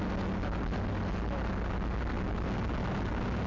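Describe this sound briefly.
Monster truck engine running loud and steady while the truck is driven, heard from inside the open cab.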